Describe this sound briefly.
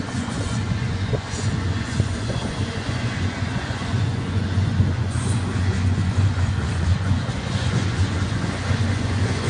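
Intermodal freight train's double-stack container well cars and trailer-carrying flatcars rolling past: steady noise of steel wheels on the rails with some clickety-clack.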